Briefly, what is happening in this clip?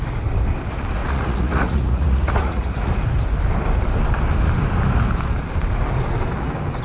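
Wind rushing over the action camera's microphone as a Commencal Supreme DH29 downhill mountain bike runs down a dirt trail, with tyre noise and frequent knocks and rattles of the bike over bumps.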